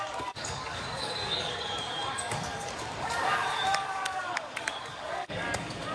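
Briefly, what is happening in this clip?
Indoor volleyball rallies: the ball being served, set and spiked with repeated sharp hits, amid players shouting calls and spectators' voices.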